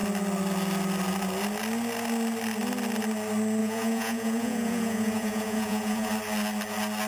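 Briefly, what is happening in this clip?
Quadcopter's four brushless motors and propellers buzzing steadily, heard up close from a camera on the frame.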